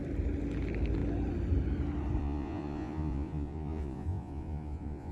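Road traffic: a steady motor-vehicle engine hum that fades away about halfway through, over a low outdoor rumble.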